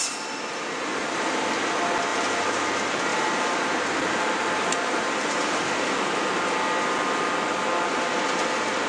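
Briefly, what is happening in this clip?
Steady, loud running noise of a 16-ton hydraulic closed-die forging hammer and its hydraulic system, with several whining tones held throughout.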